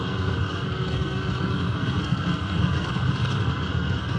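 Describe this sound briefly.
A 1971 Alfa Romeo 1750 GTV driving along, heard from a camera mounted on the outside of its body: a steady rush of wind and tyre noise with the car's running underneath.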